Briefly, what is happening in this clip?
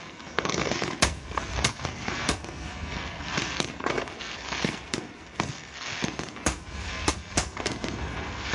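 Aerial fireworks display: shells bursting in a dense, unbroken series of bangs and crackles, with deep booms underneath.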